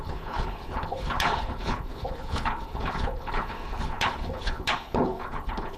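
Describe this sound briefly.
Irregular clicks and knocks of bolts, washers and nuts being handled and fitted against an aluminum roof panel.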